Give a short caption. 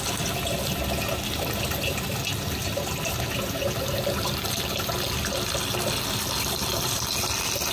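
Tap water running onto broccoli florets in a plastic colander in a stainless-steel sink, rinsing them.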